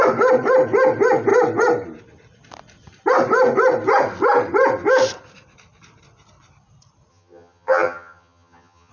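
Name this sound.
dog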